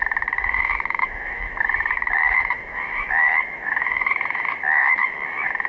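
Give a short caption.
A chorus of Pacific chorus frogs (Pseudacris regilla): males' advertisement calls, short croaks repeated in quick succession by several frogs at once, overlapping without a pause.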